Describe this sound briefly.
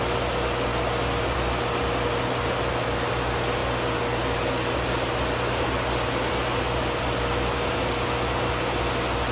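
Water pump running steadily on the new supply line: a constant hum with one steady whining tone over a wide rushing noise.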